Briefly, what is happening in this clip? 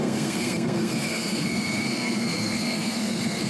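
Jet truck's jet engine running with a steady high whine.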